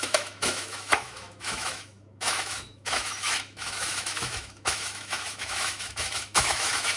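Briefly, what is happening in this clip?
Kitchen food-preparation handling.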